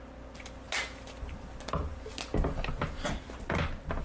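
A deck of tarot cards being shuffled by hand: a few sharp card snaps and slaps, the loudest about a second in, with a quicker cluster in the second half.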